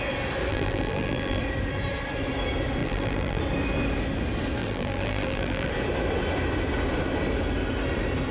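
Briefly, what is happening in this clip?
Freight train of gondola cars rolling past, a steady rumble of steel wheels on the rails.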